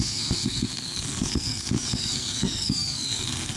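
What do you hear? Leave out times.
A consumer firework cake firing a continuous barrage of pops and crackling stars.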